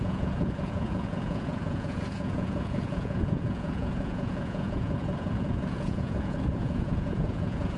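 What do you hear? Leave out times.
Outrigger fishing boat's engine running steadily as a continuous low drone, with a few light clinks of spoons against plates and pots.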